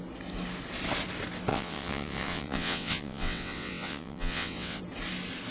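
Paper towel rubbed back and forth over a smooth mat, a run of brushing strokes about two a second, over a steady low hum.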